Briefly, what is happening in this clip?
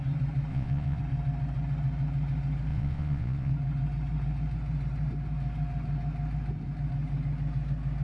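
A 1977 GMC Jimmy's factory 400 cubic-inch V8 idling steadily through its exhaust, with no revving.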